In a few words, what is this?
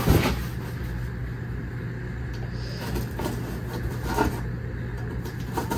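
cardboard box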